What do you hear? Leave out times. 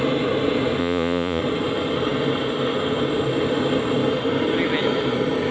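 Handheld butane canister torch burning with a steady rushing hiss as its flame heats the copper high-side pipe joint on a freezer compressor to unsolder it.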